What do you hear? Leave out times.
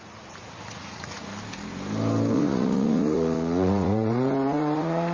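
Engine of a 2013 Chevrolet Sonic, a 1.8-litre four-cylinder with the muffler deleted, pulling away under acceleration.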